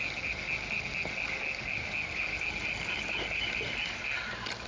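A high-pitched, rapidly pulsing trill from calling wild animals, steady until it cuts off near the end, followed by one sharp click.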